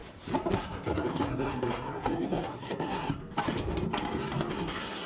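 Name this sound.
heat shield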